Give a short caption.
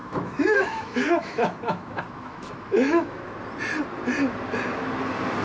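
A man and a woman laughing together in short bursts of giggles.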